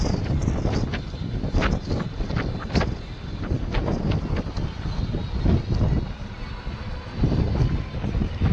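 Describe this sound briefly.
Wind buffeting the microphone of a phone in a moving car, over a steady low rumble of road and engine noise.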